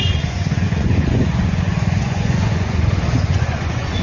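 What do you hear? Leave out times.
Steady low rumble of a moving vehicle.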